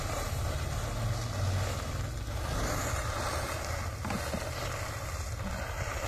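A burning mass of matchsticks: a steady rushing flame noise with a low rumble and a few faint crackles, and a single sharp knock just before the end.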